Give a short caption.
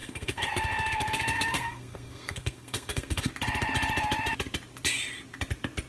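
A small delivery van's engine running as it pulls up.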